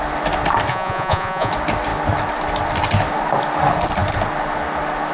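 Typing on a computer keyboard: irregular key clicks over a steady background hiss.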